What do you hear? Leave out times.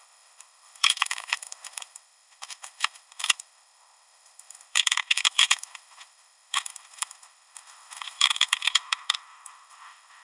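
Fast-forwarded handling sounds: fingers pressing and rubbing an adhesive vinyl skin onto an iPod touch and shifting the device on a table, heard as irregular clusters of quick scrapes and taps, sped up and thin-sounding.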